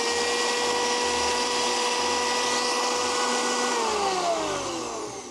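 Holz Mill 25 L hammer grain mill's 1 kW, 19,000 rpm motor spinning up to a steady high whine with a rising pitch at the start. About four seconds in it is switched off and winds down, its pitch falling as it fades.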